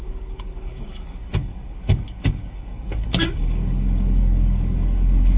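A motor vehicle on the road: a low engine and road rumble with a few short knocks, then a little past halfway a louder, steady engine drone swells in and holds.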